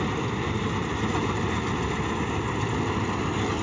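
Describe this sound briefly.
Malkit 997 combine harvester running steadily under load as it cuts and threshes wheat.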